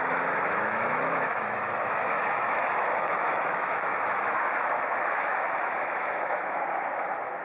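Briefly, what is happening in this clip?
Car engines revving as cars slide around an ice circuit.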